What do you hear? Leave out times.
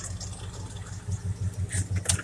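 A 1965 Pontiac's engine idling, a steady low pulsing from the exhaust.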